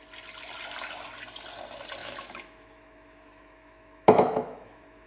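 Water poured from a glass jug into a cooking pot over a beef tongue, splashing steadily for about two seconds. A sharp knock follows a little after four seconds in.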